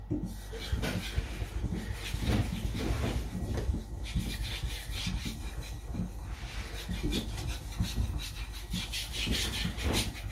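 Niolox-steel nakiri blade being stroked on a wet Naniwa Professional whetstone: a run of short, repeated scraping strokes, worked behind the edge and at the edge to blend a convex bevel.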